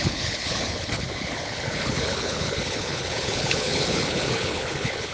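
Steady seaside wind blowing on the microphone, with a low fluttering rumble, over the wash of sea surf.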